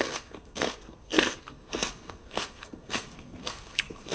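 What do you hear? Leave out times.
A man's mouth nibbling and kissing a Weimaraner's ear.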